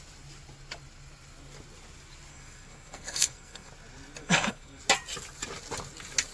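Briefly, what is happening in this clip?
Kitchen handling sounds: clinks and knocks of a stainless steel cooking pot, its lid and utensils, with stirring and rustling as bones and food are handled in the pot.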